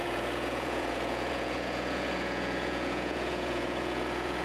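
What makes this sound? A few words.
tractor engine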